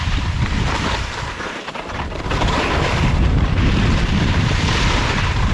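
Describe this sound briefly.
Skis hissing and scraping over snow during a downhill ski run, swelling and fading in waves with the turns, under heavy wind buffeting on the microphone.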